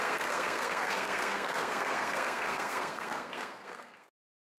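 Crowd applauding, a dense clapping that fades out from about three seconds in and cuts off to silence just after four seconds.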